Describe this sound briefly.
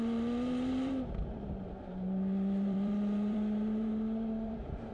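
Porsche 718 Spyder's naturally aspirated 4.0-litre flat-six through its sports exhaust, first running steadily at low revs.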